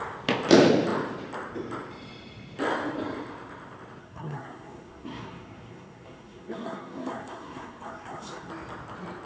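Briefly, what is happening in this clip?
Table tennis ball clicking off the paddles and the table in fast rallies, over and over.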